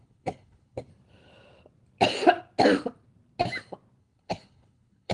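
A woman coughing in a fit of about eight short, sharp coughs, loudest in the middle.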